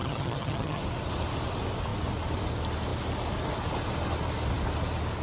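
Boat engine droning steadily while under way, with a constant rush of water past the hull.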